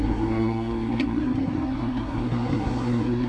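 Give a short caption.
Toyota MR2 race car's mid-mounted engine heard from inside the cabin, running steadily at low revs under light load as the car rolls slowly into the pit lane.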